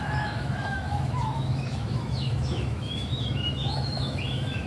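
Small birds chirping, short calls scattered throughout, with a quick run of wavering, twittering notes about three to four seconds in, over a steady low hum.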